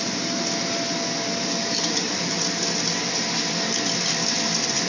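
Steady whirring drone of an inflatable bounce house's electric air blower, with a thin steady whine over it and a few faint light ticks.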